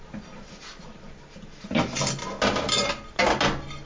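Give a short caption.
Glass microwave turntable tray clinking and knocking against the oven cavity as it is lifted out.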